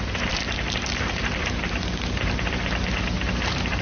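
Cellophane gift wrapping crinkling and crackling in irregular small bursts as it is handled.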